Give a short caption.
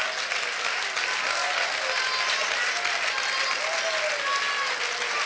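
Church congregation clapping and cheering throughout, with scattered voices calling out over the applause.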